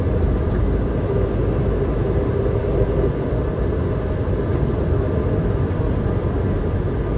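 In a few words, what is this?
tram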